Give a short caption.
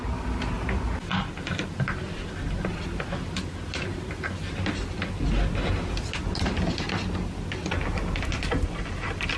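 Sharp metallic clicks and taps of a hex key (Allen key) working the bolts and fittings of a flat-pack cot bed.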